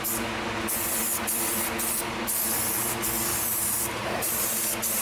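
Rust-Oleum flat black aerosol spray paint can spraying in a run of short hissing blasts with brief pauses between them, over a steady low hum.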